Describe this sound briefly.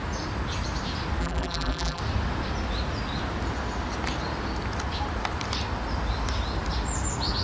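Small birds chirping in short, scattered calls throughout, over a steady low background hum of outdoor noise.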